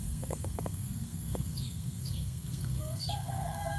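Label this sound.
rooster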